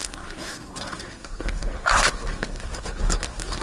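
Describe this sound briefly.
A sealed trading-card box being torn open and its card packs ripped open, with the wrappers rustling and crinkling in irregular bursts.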